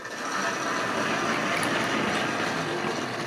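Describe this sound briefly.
OO-gauge electric model train running along the track: a small motor whirring and the wheels rattling over the rails and points. The noise breaks off briefly a few times.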